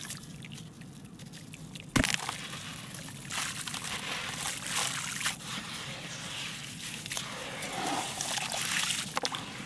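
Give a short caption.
Hands squeezing and crumbling a soft, wet gray concrete block into a basin of water: gritty crunching and crackling.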